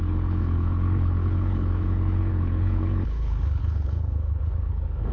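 Motorbike engine running steadily at constant revs. About three seconds in, the sound changes abruptly to a lower, rougher, pulsing engine note.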